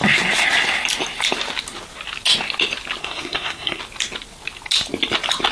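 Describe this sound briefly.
Close-miked eating sounds: chewing with wet mouth clicks and smacks, with a few sharper clicks.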